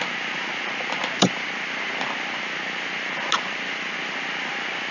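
Two sharp computer mouse clicks about two seconds apart, with a few faint ticks between them, over near silence.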